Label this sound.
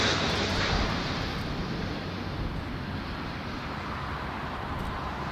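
jet airliner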